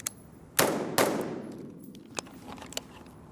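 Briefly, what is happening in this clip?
Rifle fired in six pairs of quick shots (double taps).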